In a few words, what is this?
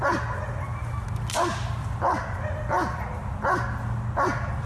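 dog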